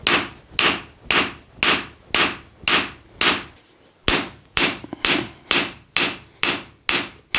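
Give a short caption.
Hand hammer drawing out a hot bar of 3/8-inch square mild steel on an anvil.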